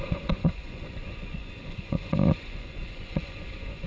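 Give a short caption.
Sailboat moving under sail.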